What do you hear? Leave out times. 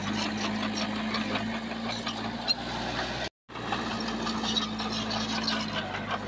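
Mitsubishi bulldozer's diesel engine running steadily under load while it works.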